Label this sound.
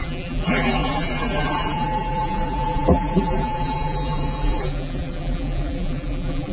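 water pump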